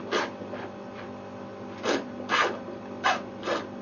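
A wine taster's breathing and mouth noises as he works a sip of wine: about five short, rasping puffs of air, irregularly spaced.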